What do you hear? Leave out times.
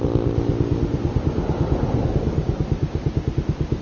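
Motorcycle engine idling close by with a fast, even beat.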